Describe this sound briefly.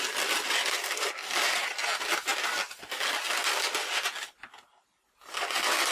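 Inflated latex twisting balloon (an orange 260) rubbing against itself and under the hands as the bubbles are squeezed and adjusted into shape.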